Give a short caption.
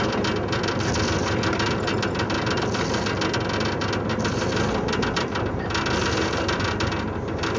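Hand winch ratchet clicking rapidly and continuously as a sailing barge's gaff sail is hoisted, over a steady low rumble.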